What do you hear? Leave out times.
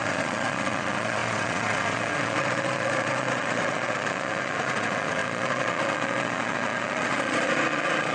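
Vibratory pile-driving hammer driving a steel sheet pile into silty sand, a loud, steady, unbroken mechanical hum and rattle with no separate blows.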